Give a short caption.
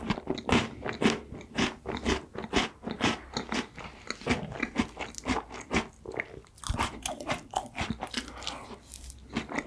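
Close-miked eating: biting and chewing of mint chocolate ice cream cake and a cookie-topped ice-cream waffle, with many quick, crisp crunches and chewing sounds.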